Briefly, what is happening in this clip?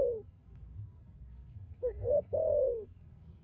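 Spotted dove (cu gáy) with a deep 'giọng thổ' voice cooing.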